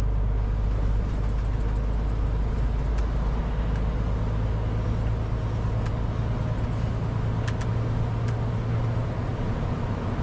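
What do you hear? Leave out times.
Scania truck cab interior while driving: a steady low drone of the diesel engine and road noise.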